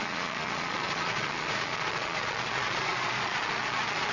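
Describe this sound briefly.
Pull-start petrol engine of a pressure washer running steadily under load, with the high-pressure water jet hissing against a concrete floor.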